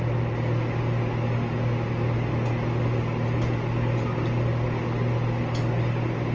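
A steady mechanical hum with a strong low tone fills the room, with a few faint clicks as the ceiling fan's blade screws are worked loose.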